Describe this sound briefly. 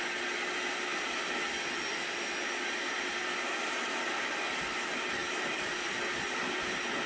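Hoover ONEPWR Spotless Go cordless spot cleaner's suction motor running steadily while extracting a stain from fabric.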